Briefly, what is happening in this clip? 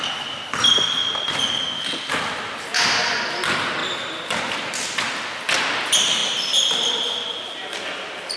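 Basketball being dribbled on a wooden gym floor with players' footfalls, many sharp impacts through the whole stretch, mixed with players' voices calling out, echoing in a large hall.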